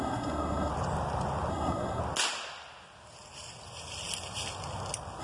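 A single gunshot, one sharp crack about two seconds in, dispatching a raccoon held in a trap.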